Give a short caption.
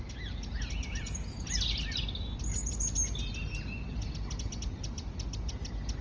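Songbirds singing in the background.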